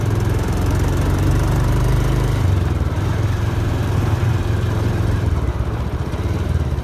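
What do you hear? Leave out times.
A motorcycle engine running as the bike is ridden along, its low note swelling and easing a few times with the throttle.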